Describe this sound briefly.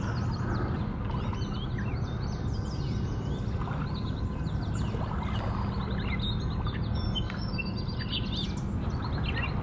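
Calm river ambience: scattered bird chirps over a steady low rumble.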